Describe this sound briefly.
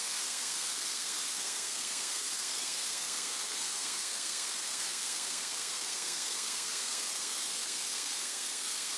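Waterfall pouring into a rock-lined pool, a steady rushing hiss, with a shallow stream running over the rocks close by.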